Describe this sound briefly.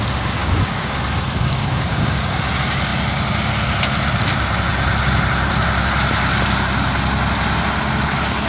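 A locally built combine harvester running steadily, its engine and threshing machinery making a constant mechanical drone.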